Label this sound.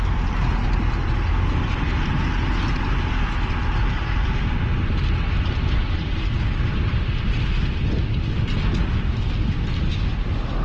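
tractor engine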